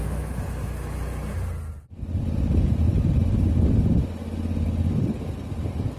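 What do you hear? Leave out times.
Gas engine of a portable band sawmill running steadily while the blade saws along a log.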